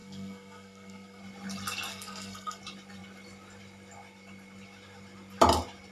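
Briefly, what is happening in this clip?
Kitchen utensil handling.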